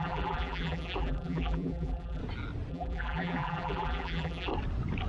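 Water splashing around a small wooden canoe in two bursts about three seconds apart, with a few small drips and splashes between.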